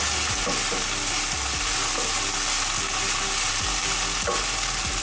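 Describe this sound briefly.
Sliced onions, peppers and thyme sizzling in oil in a stainless steel frying pan, with a steady hiss, while a wooden spatula stirs them and knocks against the pan a few times.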